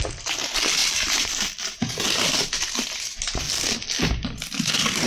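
Thin polythene wrap crinkling and rustling as hands pull it off a paperback book, in irregular crackly bursts.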